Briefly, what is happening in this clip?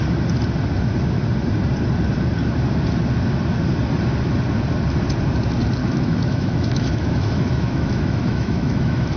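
Steady, deep cabin noise of a jet airliner climbing after takeoff: engines and rushing air heard from inside the cabin.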